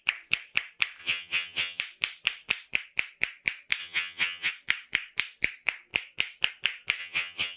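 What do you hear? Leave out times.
Rhythmic hand claps and slaps of a barber's head massage.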